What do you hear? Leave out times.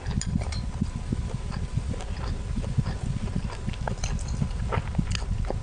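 Close-miked chewing and mouth sounds.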